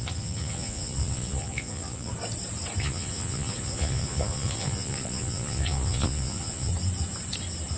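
Crickets chirping steadily in the background, a continuous high trill with a quick even pulse, over a low hum. Faint scattered clicks of chewing and handling food come through now and then.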